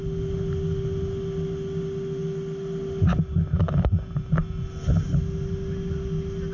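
Steady machinery hum with a low rumble and a held tone from the dark-ride machinery. Several knocks and thumps come about three to five seconds in.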